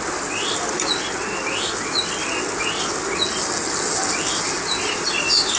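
Mustard paste frying softly in oil in an aluminium kadai while a metal spatula stirs it, with a string of short high chirps about twice a second and a couple of sharper ticks near the end.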